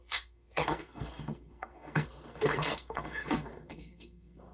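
Clicks, taps and rustles of a plastic 12-gauge shotshell hull being handled and set into a shotshell reloading press. A sharp click comes about a third of a second in, followed by a run of lighter knocks over the next few seconds.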